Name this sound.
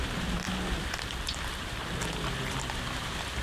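cat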